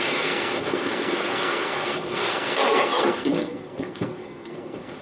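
A large cardboard shipping box being handled: cardboard scraping and rubbing for about two seconds, then two louder knocks about three seconds in, and a few faint taps near the end.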